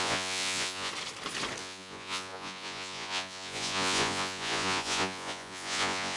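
Rain hitting a tent's fabric, heard from inside the tent, with the wind shaking it. It comes as a dense hiss full of sharp taps.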